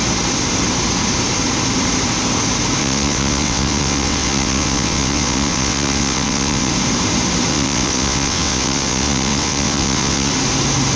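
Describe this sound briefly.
Steady engine and road noise heard inside the cabin of a moving Changan Karvan Plus van, an even rush with no distinct events.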